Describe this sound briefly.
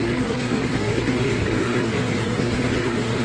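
A boat engine running steadily, a loud low drone with a fast even pulse, heard from aboard the moving boat.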